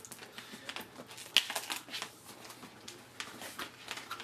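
Cardboard PR box being opened and handled: scattered rustles and light taps, the sharpest about one and a half seconds in.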